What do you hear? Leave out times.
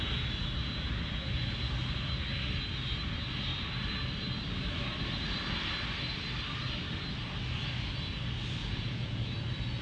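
The Rolls-Royce RB211-524 turbofans of a Boeing 747-400 running with the airliner on the ground.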